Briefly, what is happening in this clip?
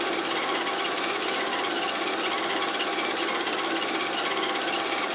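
Home-movie film projector running with a steady mechanical clatter, unchanged across the picture cuts.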